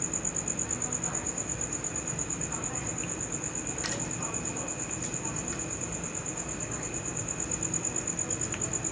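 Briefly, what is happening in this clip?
Crickets trilling steadily in a continuous, high-pitched, fast-pulsing chorus. A few faint clicks sound now and then.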